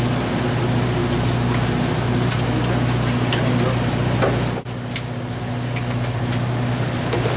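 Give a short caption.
Steady low hum of a fishing party boat's onboard machinery running, with a few faint clicks.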